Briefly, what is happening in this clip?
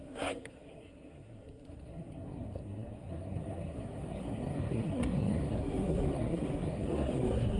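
Wind buffeting an action camera's microphone while riding along a road.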